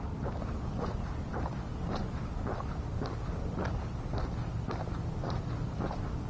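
Footsteps of a person walking on a paved street, an even pace of about two steps a second, over a steady low rumble.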